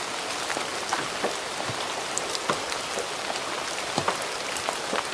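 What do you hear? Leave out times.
Gentle rain falling steadily: an even hiss with many separate drops ticking at random, a few of them louder.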